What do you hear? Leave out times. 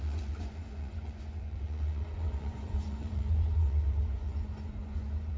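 Diesel-hauled passenger train moving away, with the low, steady drone of its GM diesel locomotive's engine.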